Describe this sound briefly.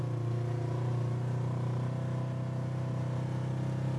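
Polaris RZR side-by-side engine running steadily at low trail speed, heard from inside the cab.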